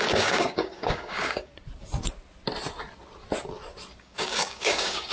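Cardboard box flaps being opened and handled, with scattered short rustles, scrapes and taps of cardboard and paper, busier near the end.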